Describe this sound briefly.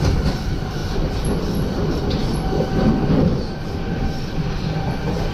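Inside a Kawasaki–Nippon Sharyo C751B metro train running between stations: a steady rumble of wheels and running gear, with faint whining tones that slowly rise and fall in pitch.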